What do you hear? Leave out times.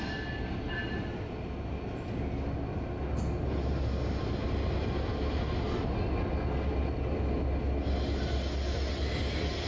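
EMD GT42ACL diesel-electric locomotive running, a steady low rumble throughout.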